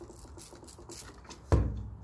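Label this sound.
spray bottle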